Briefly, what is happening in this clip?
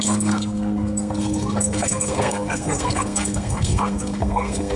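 A German Shepherd and a German Shorthaired Pointer play-fighting, growling and vocalising in short, irregular bursts with scuffling between. A steady low hum runs underneath.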